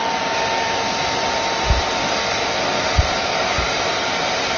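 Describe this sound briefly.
Handheld hair dryer blowing steadily, a rushing blow with a thin whine, drying freshly washed hair.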